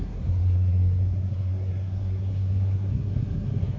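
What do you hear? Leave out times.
Wind buffeting the microphone: a loud, uneven low rumble.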